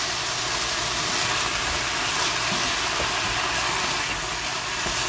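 Chicken strips frying in oil in a nonstick wok, a steady sizzle, while they are stirred and turned with a silicone spatula.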